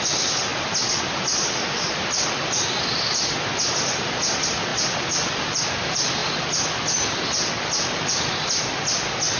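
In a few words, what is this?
animal call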